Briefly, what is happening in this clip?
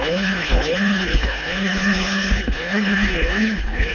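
Dirt bike engine revving hard, over and over: the pitch climbs through each gear, drops at the shift and falls away under braking, with wind buffeting the mic.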